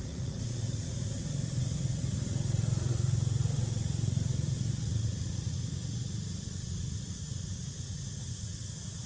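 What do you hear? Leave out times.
Steady outdoor background: an even high hiss throughout.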